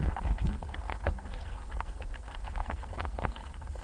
Forest Garden, UK - apple orchard
wasps and flies on the fallen apples
England, United Kingdom, 19 July 2022, 10:16